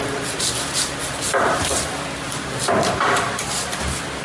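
Fish knife chopping through a milkfish onto a cutting board: about five sharp knocks at uneven intervals.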